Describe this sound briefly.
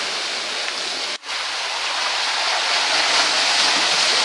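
Ocean surf washing in and draining back over rocks and pebbles.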